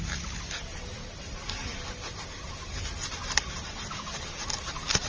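Kitchen knife cutting through a large watermelon's rind: faint scraping and crackling, with a few sharp clicks as the blade works through.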